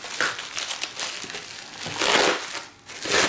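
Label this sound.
bubble wrap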